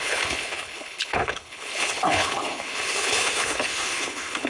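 Scattered light clicks and knocks of hands handling the car's plastic centre-console trim: one sharp click a little over a second in, another about two seconds in, and a quick cluster of small clicks near the end.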